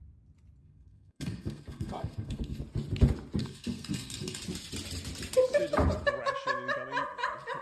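A small animal calling repeatedly, with its pitch bending, over a busy run of knocks and scuffles. It begins suddenly about one and a half seconds in, after faint room noise; the calls start about five and a half seconds in.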